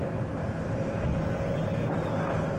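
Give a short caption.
Single-engine Cessna light aircraft's piston engine and propeller droning steadily as it passes low overhead.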